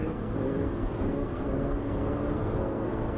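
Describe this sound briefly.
Suzuki GSX-R sportbike's inline-four engine running steadily at highway cruising speed, heard from the rider's seat with heavy wind rumble on the microphone.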